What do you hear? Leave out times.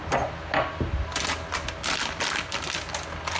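Glass bowls and a glass jar handled on a kitchen countertop.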